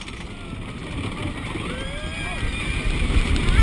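Wooden racing roller coaster train rumbling along its track with wind rushing over the microphone and riders yelling and screaming. The rumble and wind grow louder near the end as the train heads down a drop.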